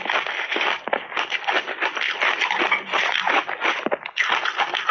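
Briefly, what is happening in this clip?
Frozen layered ice cake crunching as it is bitten and chewed in big bites: a dense run of sharp, crackling crunches with no pause.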